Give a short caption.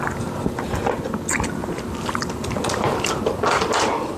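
Close-miked eating sounds: chewing and wet mouth smacks.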